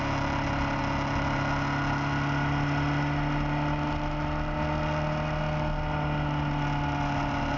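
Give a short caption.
Motorcycle engine running steadily under way.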